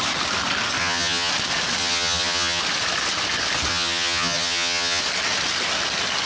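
Heavy hail and rain pelting the lawn, gravel and a car: a loud, dense, steady clatter of countless small hailstone impacts.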